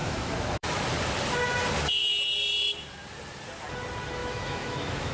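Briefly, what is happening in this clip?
Traffic on a flooded street: motorbike and car engines driving through deep water with a steady rush of splashing.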